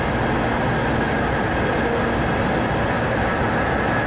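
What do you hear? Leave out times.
Interior running noise of a Taiwan High Speed Rail 700T trainset, heard inside the passenger cabin: an even rush of wheel and air noise with a faint steady hum.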